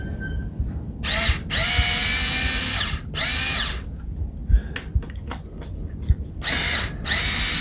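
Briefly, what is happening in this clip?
Cordless electric screwdriver with a socket adapter running in about eight short bursts, its motor whining, as it backs out the clutch spring bolts a little at a time. Clicks and knocks of the tool on the bolts fall between the bursts.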